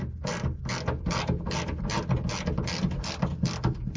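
Hand ratchet wrench clicking in quick repeated strokes, about three a second, running a nut down onto a chrome trim piece's stud.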